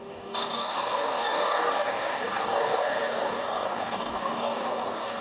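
Bandsaw running, its blade biting into a thin wooden board about half a second in and then cutting steadily through it.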